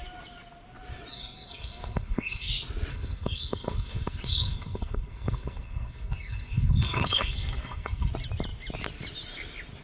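Birds chirping in short gliding calls, over a low rumble and scattered clicks, with a louder cluster of sharp knocks about seven seconds in.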